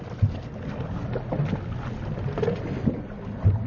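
Wind buffeting the microphone and choppy water slapping a small fishing boat, with irregular knocks and splashes throughout.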